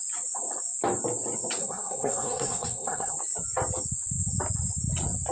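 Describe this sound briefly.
Steady, high-pitched drone of a tropical insect chorus, with scattered small knocks and patches of low rumble in between.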